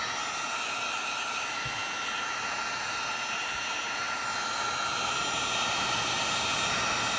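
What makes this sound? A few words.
heat gun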